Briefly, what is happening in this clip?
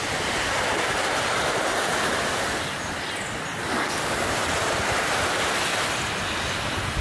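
Small waves washing onto a sandy beach.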